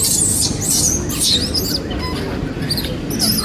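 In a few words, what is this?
monkey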